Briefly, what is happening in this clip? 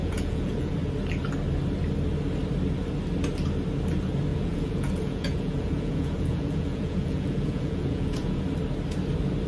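Eating at the table: scattered light clinks of a metal spoon against ceramic bowls and plates as curry is scooped.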